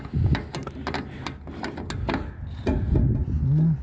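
Fuel-tank filler cap on an old Mack truck being twisted off by hand: a run of gritty clicks and scrapes as the rusted cap turns and comes free.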